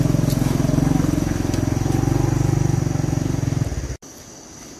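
Motorcycle engine running as the bike rides away up a dirt track, its sound fading gradually, then cut off abruptly about three and a half seconds in, leaving only a quiet rural background.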